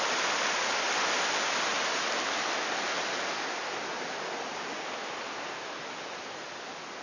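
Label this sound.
waterfall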